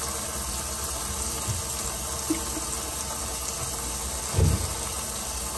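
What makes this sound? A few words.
water faucet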